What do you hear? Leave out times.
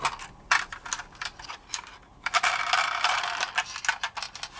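Plastic toy ambulance being handled: irregular sharp clicks and short rattles as its hinged plastic rear door and parts are opened, moved and snapped back.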